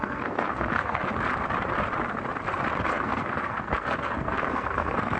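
Wind rushing over the microphone together with the steady running noise of the Pothigai Express passenger coaches and wheels on the rails, a continuous loud hiss with faint scattered knocks.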